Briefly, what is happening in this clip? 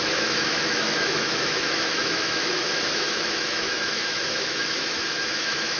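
Hesketh twin-cylinder steam winding engine running: a steady hiss with a constant hum of several fixed tones, no separate beats and no change in pace.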